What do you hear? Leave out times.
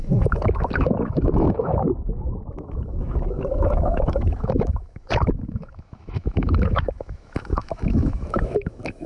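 Muffled underwater noise from a camera held below a river's surface: low rumbling and gurgling of moving water and bubbles, in uneven surges, with scattered knocks as the diver moves.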